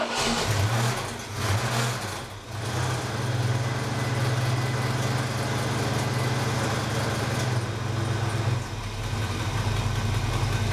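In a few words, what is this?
truck engine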